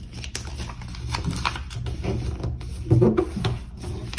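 A sheet of paper being folded and creased by hand on a table mat: scattered light taps, rustles and scrapes of fingertips and paper.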